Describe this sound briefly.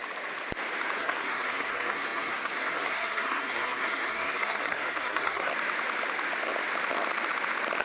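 Steady rush of whitewater rapids on a river running high.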